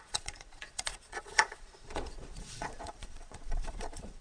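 Plastic electrical connectors clicking and a wiring harness rustling as it is handled, with a string of irregular small clicks while an inline harness connector is fitted to a fuel injector plug.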